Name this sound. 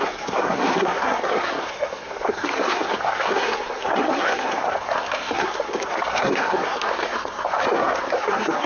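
wading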